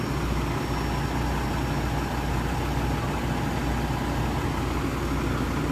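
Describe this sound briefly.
Diesel semi truck idling with container-crane machinery running at a port.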